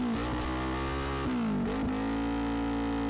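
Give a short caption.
Kawasaki Ninja 300's parallel-twin engine, very loud through a straight pipe with the muffler removed, revved in repeated quick throttle blips.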